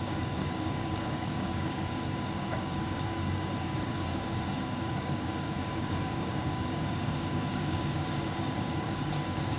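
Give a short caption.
Hotpoint heat pump tumble dryer running steadily with a continuous low hum.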